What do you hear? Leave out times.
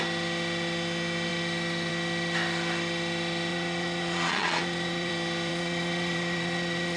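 Table saw motor running steadily, with several short louder bursts as the blade cuts into a wooden board fed along the fence.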